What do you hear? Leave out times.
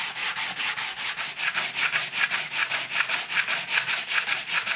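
A wooden knife-handle scale is rubbed back and forth by hand on sandpaper fixed to a block, in quick, even strokes.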